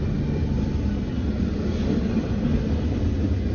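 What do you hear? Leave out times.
Steady low rumble of double-stack intermodal well cars loaded with shipping containers rolling past on the rails.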